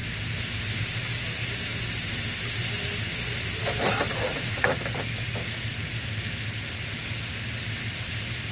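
Steady whirring hiss with a low hum from the Silverado's radiator cooling fan, which keeps running with the key off. The mechanic traces this fault to the thermostat and coolant temperature sensor. A few metallic clinks of a socket wrench on the thermostat housing come about halfway through.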